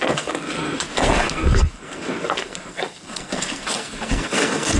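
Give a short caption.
A man breathing hard in uneven gasps while scrambling down over rock, with scuffs and occasional knocks from his steps and hands.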